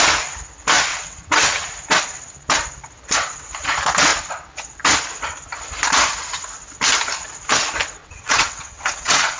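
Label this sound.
machete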